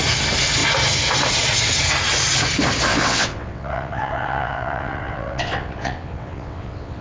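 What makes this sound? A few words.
hiss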